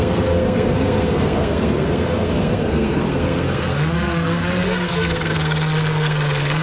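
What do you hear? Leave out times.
Motorcycle engines revving hard.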